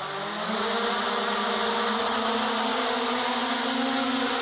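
Small quadcopter's electric motors and propellers spinning up, rising in pitch over about the first second, then a steady buzz as it lifts off and hovers.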